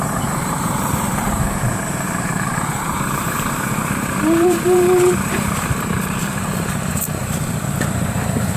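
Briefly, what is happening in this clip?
Motorcycles running along the road, a steady low engine hum.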